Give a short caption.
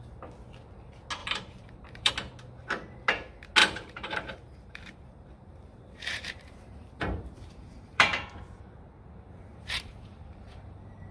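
Metal clicks and knocks from a lower control arm and its bolts being handled and fitted into the frame mount by hand.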